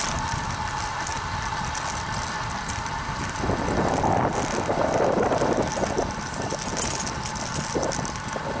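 Wind rushing over a camcorder microphone while riding a bicycle, with steady rolling noise; heavier, uneven gusts from about three seconds in.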